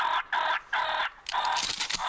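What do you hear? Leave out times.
Small birds chirping repeatedly in the woods.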